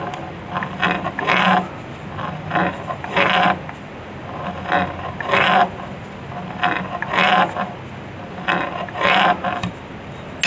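Motorcycle crankshaft and connecting rod turning slowly in an open crankcase, giving a metallic clatter about every two seconds, a short burst followed by a louder one on each turn. A single sharp loud click near the end.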